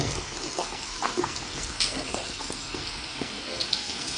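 Hot oil sizzling around a round of jaggery and rice-flour batter deep-frying in a pan: a steady hiss with scattered crackles and pops.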